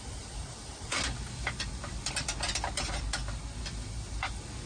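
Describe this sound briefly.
Kitchen knife cutting on a cutting board, sharp clicks.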